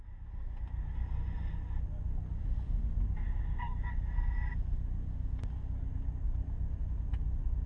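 Ford Sierra Sapphire RS Cosworth's turbocharged four-cylinder engine idling steadily with the car standing still, a deep, even rumble heard from inside the cabin.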